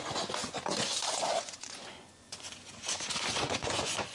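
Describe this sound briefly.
Paper rustling and crinkling in irregular bursts as a printed paper receipt is pulled out, unfolded and handled.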